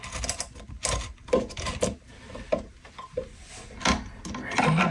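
Irregular clicks, knocks and short scrapes of a screwdriver and fingers working a plastic toilet-seat mounting bracket as it is straightened on the bowl. The loudest knock comes about four seconds in.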